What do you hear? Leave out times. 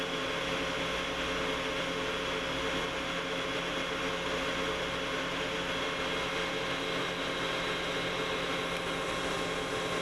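Steady drone of an industrial air compressor running, with a constant whine over a broad hiss and rumble that doesn't change throughout.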